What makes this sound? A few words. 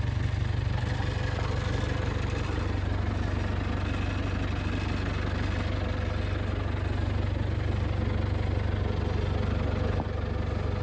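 tractor engine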